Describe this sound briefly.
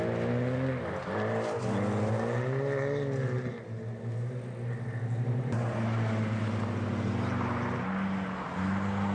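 Race-car engines revving hard: the pitch climbs under acceleration and drops back at each gear change or lift several times, with a steady engine drone in between.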